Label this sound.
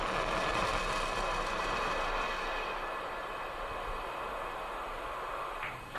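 rocket engine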